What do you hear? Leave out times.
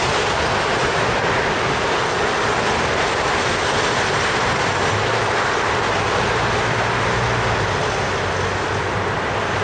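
Steady rushing outdoor noise of city traffic.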